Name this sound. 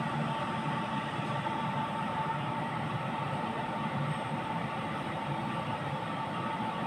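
machine drone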